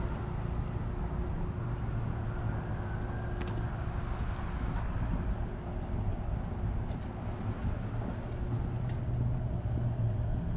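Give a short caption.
City street traffic.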